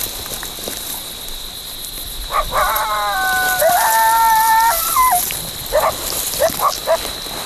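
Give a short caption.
A group of coyotes howling in long, wavering calls that rise and fall, with voices overlapping.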